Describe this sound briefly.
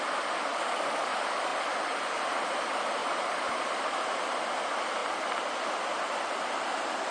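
River rapids rushing steadily, white water pouring over rocks in a shallow, fast-flowing river.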